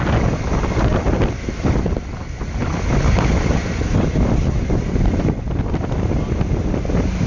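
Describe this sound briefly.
Wind buffeting the microphone over the low rumble of a truck moving through floodwater, with water sloshing around its wheels.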